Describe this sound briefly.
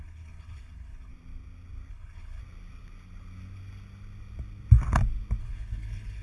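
Water rushing along the hull of an International 14 skiff under sail, with wind on the camera.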